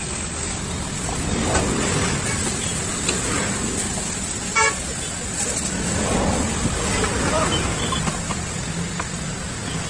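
Street traffic with a steady low rumble, and one short vehicle horn toot about four and a half seconds in.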